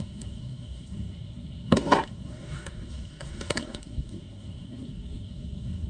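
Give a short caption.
Steady low rumble.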